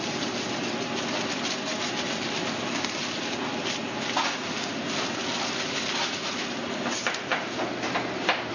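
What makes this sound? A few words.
griddle spatula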